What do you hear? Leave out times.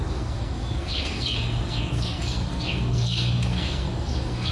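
Small birds chirping over and over in quick, short, high notes, over a steady low hum.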